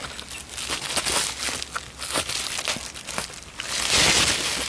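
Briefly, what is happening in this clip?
Plastic and foam packaging crinkling and rustling as it is pulled off a lightsaber hilt.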